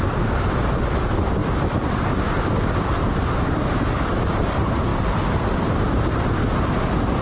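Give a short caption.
Steady wind and road noise from a moving vehicle, an even rush that stays at the same level throughout.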